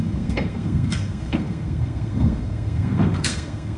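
A handful of light, irregular clicks and knocks of handling noise as a performer settles onto a wooden stool with an oud and positions the microphone stand.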